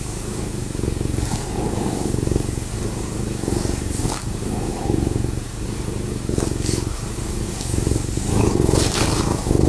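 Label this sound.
cat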